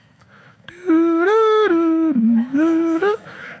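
A man humming a short tune of a few held notes, starting about a second in and lasting about two seconds, with one dip to a lower note partway through.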